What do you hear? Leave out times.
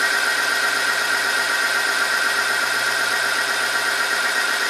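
Oil film strength test machine running under a weighted load: its electric motor turns the steel test ring against the sample lubricated with Total Quartz Ineo First 0W-30 engine oil, giving a loud, steady, high rubbing whine.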